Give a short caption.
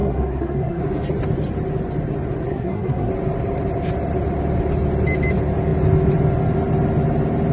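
Car driving at a steady speed, heard from inside the cabin: a steady low hum of engine and road noise.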